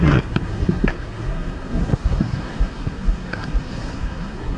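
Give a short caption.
Small waves sloshing and washing among the rocks of a stone jetty in irregular surges, with wind buffeting the microphone.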